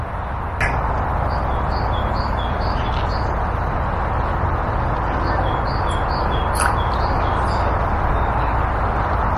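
Steady rush of water pouring through a weir pool, with a bird repeating short high chirps over it.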